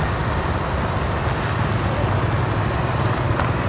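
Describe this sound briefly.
Diesel engine of a truck crane running steadily with a low rumble, driving the crane's hydraulics while a wrecked truck hangs from the hook.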